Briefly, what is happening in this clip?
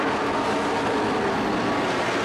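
Race trucks' engines running at racing speed on a dirt oval, a loud steady drone whose pitch shifts as the trucks go by.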